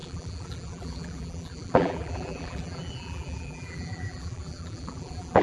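Night-time outdoor ambience with a faint insect chirr, broken twice by a sharp firecracker bang, about three and a half seconds apart.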